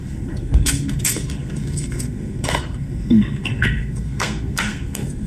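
Face setting spray bottle pumped repeatedly, misting the face: several short, sharp spritzes at uneven intervals.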